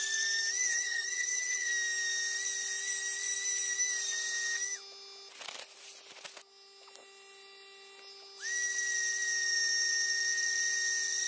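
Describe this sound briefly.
High-speed rotary carving tool whining as it grinds into wood.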